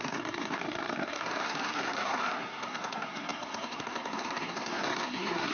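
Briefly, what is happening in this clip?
1962 Vespa scooter's single-cylinder two-stroke engine running as it is ridden.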